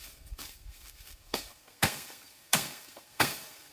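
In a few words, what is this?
impacts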